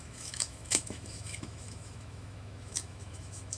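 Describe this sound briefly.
Blue-handled curved shears snipping and clicking in short, separate strokes.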